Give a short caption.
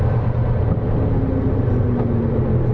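Nissan Diesel Space Runner city bus's diesel engine heard from on board: running with the bus moving.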